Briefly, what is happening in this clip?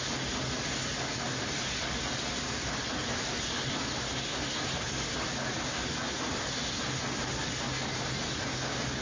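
A train hauled by a Baldwin 2-6-6-2 articulated steam locomotive running through a tunnel, heard from the car right behind the engine: a loud, steady rumble and rail clatter with steam hiss, echoing off the tunnel walls.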